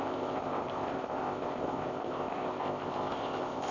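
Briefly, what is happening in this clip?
Mountain bike rolling over gravel: a steady noise of tyres on loose stones mixed with wind on the microphone.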